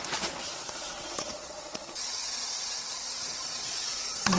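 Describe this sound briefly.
A motorised LEGO train rattling along its plastic track.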